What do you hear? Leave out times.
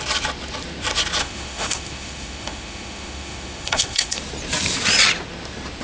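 Sharp metallic clicks and short scrapes from a hex key and dial indicator working the adjustment bolts of a steel bamboo rod planing form, coming in a few separate bursts with quiet between.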